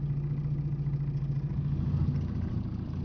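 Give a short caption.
Motorboat engine running at low speed.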